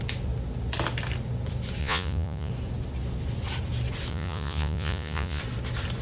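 Paper dollar bills and a clear plastic cash envelope rustling and crinkling as the cash is handled and slid in, in a string of short crinkles over a low steady hum.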